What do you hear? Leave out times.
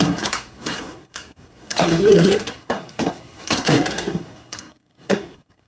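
Sheet-metal cover of a Digitech 2120 rack unit being worked loose and slid along its chassis by hand: a run of scrapes and knocks as the stuck cover shifts.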